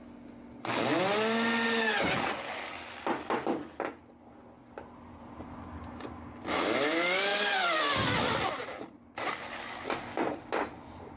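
Electric drill with a twist bit boring holes in a fan motor's aluminium end cover. It makes two short runs, a few seconds apart; in each the pitch climbs as the motor speeds up, then drops as it slows. A few light knocks fall between the runs.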